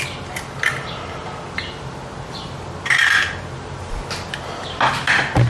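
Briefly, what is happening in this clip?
Two eggs cracked one after another on the rim of a glass bowl: scattered sharp taps and clinks of eggshell on glass as the shells break open.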